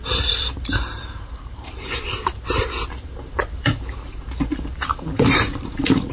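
A man chewing a mouthful of soupy rice, with scattered soft mouth clicks and smacks. A single sharp clink of a metal spoon against a metal bowl comes about three and a half seconds in.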